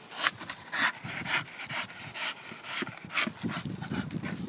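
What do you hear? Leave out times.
Staffordshire bull terrier panting hard while scrabbling in wood chips and leaf litter, with many short scuffs and rustles and a few louder low puffs of breath.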